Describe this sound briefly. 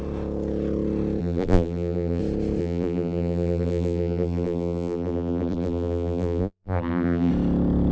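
Portable generator (a 3,500-watt Maxpeedingrods) running at a steady drone, louder as it is approached.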